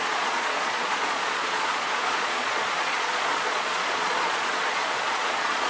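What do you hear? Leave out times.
Waterfall falling into its pool with a steady, even rush of water. It runs high after recent rains.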